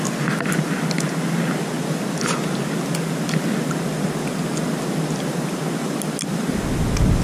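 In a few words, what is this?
wind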